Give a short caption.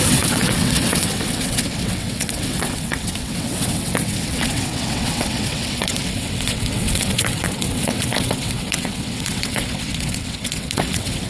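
Open brush fire burning, with steady crackling and frequent sharp pops.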